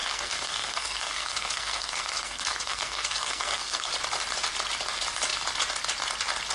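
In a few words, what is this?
crackling noise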